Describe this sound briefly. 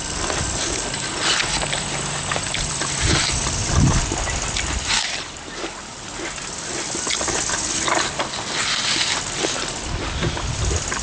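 Apple being chewed close to the microphone: crisp crunching with small mouth clicks and smacks.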